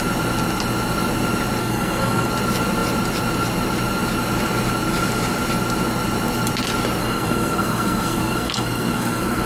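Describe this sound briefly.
Sparse small clicks and taps from a screwdriver removing small screws from a handheld radio's case as the radio is handled, over a steady hiss with a faint high steady tone.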